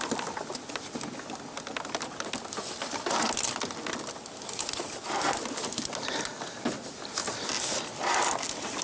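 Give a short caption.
Irregular rustling, scraping and light clicks as a hood release cable is pushed and fed through the firewall and among the engine-bay hoses and wiring by hand.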